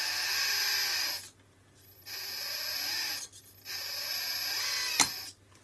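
Kabolite K961-100S RC excavator's hydraulic pump and valves whirring in three spells of about a second and a half each as the arm and bucket are moved, the pitch sliding up and down within each spell. There is a sharp click about five seconds in.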